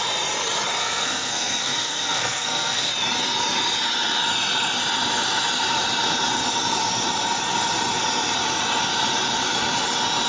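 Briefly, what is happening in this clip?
Brazing torch flame hissing steadily, with a faint whistle over the hiss, while heating copper refrigerant line joints.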